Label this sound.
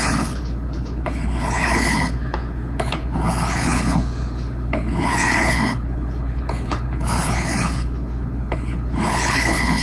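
knife sharpener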